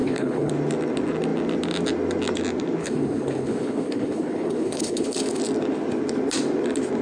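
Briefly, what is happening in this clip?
Glued back cover of a U8 smartwatch being pried and peeled off with a pin: scattered small clicks and scrapes over a steady low hum.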